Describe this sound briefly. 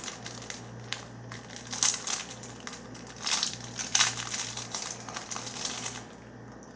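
Plastic wrapper of a pack of Austin jalapeño pepper jack cracker sandwiches crinkling and crackling as it is torn open by hand.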